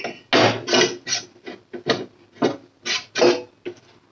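Steel spoon stirring arrowroot flour into water in a stainless steel pot, scraping and knocking against the pot about two or three times a second with a short metallic ring, breaking up the lumps in the slurry.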